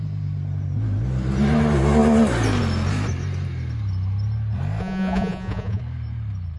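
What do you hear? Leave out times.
Honda Talon 1000R side-by-side's parallel-twin engine revving up and down repeatedly as it is driven hard on dirt.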